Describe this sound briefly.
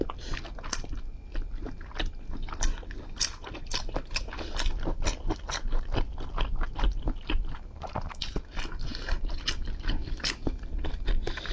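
Close-miked chewing of raw salmon sashimi: wet mouth sounds and lip smacks as many short, sharp clicks.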